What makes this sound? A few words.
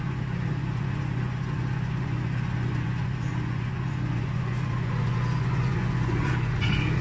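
washing machine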